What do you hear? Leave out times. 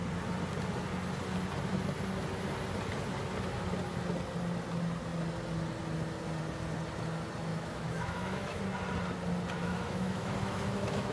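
Caterpillar D6T crawler dozer's diesel engine working under load as it pushes soil, its steady note rising and falling a little with the load, over the running of other earthmoving machines.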